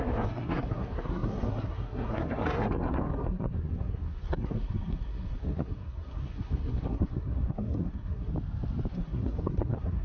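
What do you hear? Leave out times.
Wind buffeting the microphone of a bike-mounted camera on a moving road bike: a loud, steady, deep rumble with many small ticks and knocks through it.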